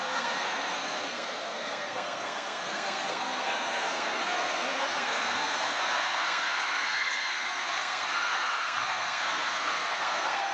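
Crowd of spectators in a large hall making a loud, steady din of many voices shouting and talking at once, with no single voice standing out.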